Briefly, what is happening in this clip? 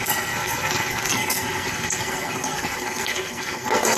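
Slotted spatula stirring onions, garlic and ginger paste frying in oil in a pan, scraping and knocking against the pan over a faint steady sizzle.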